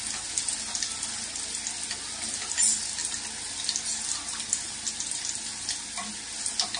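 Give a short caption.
Peanut rice-flour crackers (peyek) deep-frying in hot oil in a wok, a steady sizzle with fine crackling as a spatula splashes oil over them.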